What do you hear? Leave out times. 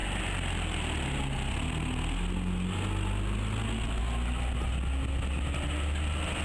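Diesel engine of a vintage single-deck coach pulling away and driving off, a loud, deep running note whose pitch steps up and down a few times as it gathers speed.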